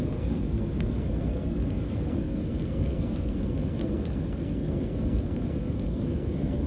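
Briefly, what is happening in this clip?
Steady low roar and rumble of a Southwest Airlines Boeing 737 heard from inside the cabin during the takeoff roll, with a few light cabin rattles.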